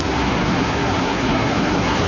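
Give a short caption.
Ocean surf breaking and washing over a flat rock shelf.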